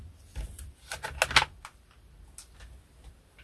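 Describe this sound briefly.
Felt-tip marker pens clicking against one another and their plastic case as a pen is put back in.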